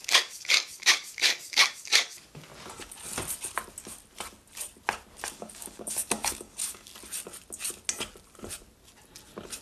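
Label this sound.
mixing bowl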